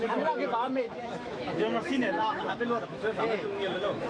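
Several people talking at once, overlapping voices close to the microphone.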